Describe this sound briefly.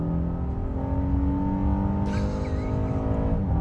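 Honda Ridgeline's 3.5-litre J-series V6 pulling under acceleration, heard from inside the cabin. Its note climbs steadily.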